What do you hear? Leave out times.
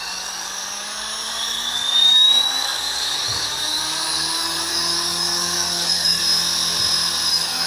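Electric 450-size RC helicopter with a brushless motor spooling up.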